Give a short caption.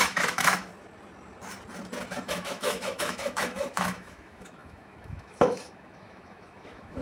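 Hand hacksaw cutting into a red leather cricket ball.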